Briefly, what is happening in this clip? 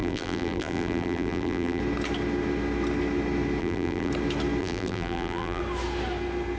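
Roper Whitney AB1014K CNC folder running under power: a steady motor hum with scattered mechanical clicks.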